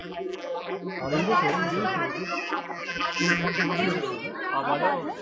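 Several people talking over one another at once, a confused hubbub of voices with no single clear speaker.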